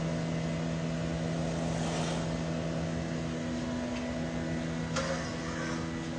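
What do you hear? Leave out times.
Glassblowing studio equipment: the furnace and glory-hole burner blowers hum as a steady low drone of several constant tones, with a couple of faint clinks of tools.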